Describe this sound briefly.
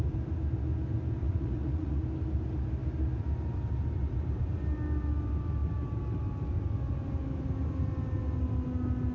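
Mercedes-Benz coach heard from inside the passenger cabin while under way: a steady low drone of engine and road.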